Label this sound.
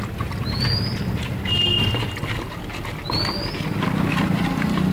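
bird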